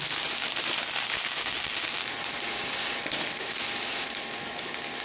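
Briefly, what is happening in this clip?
Pork belly fried rice sizzling on the hot plate of an electric smokeless grill.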